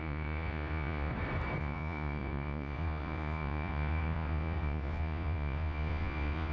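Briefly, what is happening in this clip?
Boeing C-17 Globemaster III's four Pratt & Whitney F117 turbofan engines running at high power on the take-off run.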